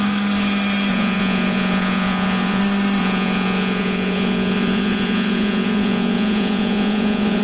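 Radio-controlled scale model Bell UH-1D helicopter running on the ground, its engine and rotors giving a loud, steady buzzing drone.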